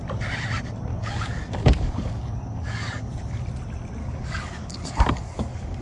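Spinning or baitcasting reel being cranked in short bursts while a fish is fought on the line, with two sharp knocks against the boat and a steady low hum underneath.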